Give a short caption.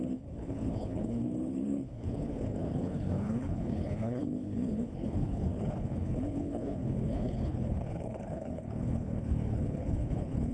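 Husqvarna TE 250 enduro motorcycle's single-cylinder engine running under load on a rough trail, its pitch rising and falling with the throttle.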